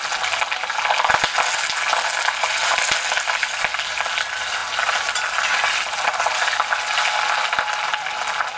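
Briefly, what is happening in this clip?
Sliced onions sizzling and crackling in hot oil in a black iron kadai as they are stirred with a steel ladle, frying toward brown. A few sharp clicks of the ladle against the pan sound over the sizzle.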